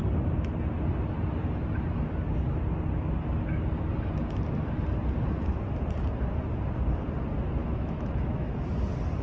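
Steady low rumble of outdoor ambience on the open upper deck of a cruise ship, with a faint steady machinery hum under it.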